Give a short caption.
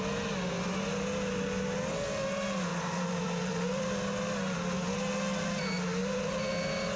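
FPV racing quadcopter's motors and propellers whining steadily.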